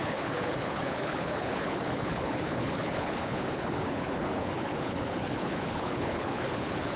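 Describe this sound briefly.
Ocean surf breaking and washing up the beach in a steady, unbroken rush of noise.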